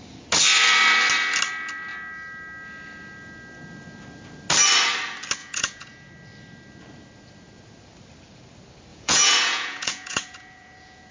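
Daystate Delta Wolf .25-calibre PCP air rifle firing three shots about four and a half seconds apart. Each shot is a sharp crack followed by a metallic ring that hangs for a few seconds, and after the second and third shots come a couple of light clicks.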